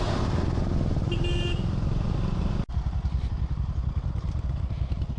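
KTM Duke 200 single-cylinder motorcycle engine running steadily under way, with wind rushing over the helmet-mounted microphone. A vehicle horn toots briefly about one and a half seconds in, and the sound cuts out for an instant near the middle.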